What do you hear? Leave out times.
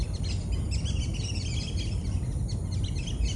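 A flock of black-bellied whistling ducks calling: many high whistled calls overlapping almost without pause, over a low steady rumble.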